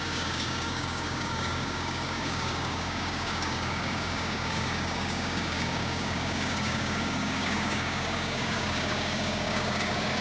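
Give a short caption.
Lamborghini R603 tractor's diesel engine running steadily as it pulls a working small square baler through windrowed hay.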